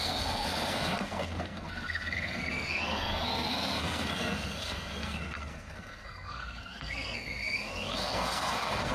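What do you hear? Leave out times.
Redcat Camo TT Pro RC trophy truck on a 3S LiPo, its brushless motor and drivetrain whining as it throttles up and lets off. The pitch climbs and falls again and again.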